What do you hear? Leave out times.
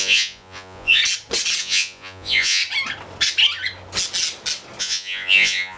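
Pet birds chattering: a green-cheeked conure and budgies chirping, warbling and squawking in a steady stream of short calls.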